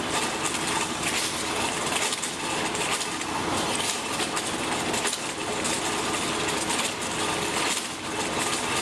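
Tractor-mounted trencher cutting through road asphalt: a continuous grinding, rattling clatter over the tractor's running diesel engine.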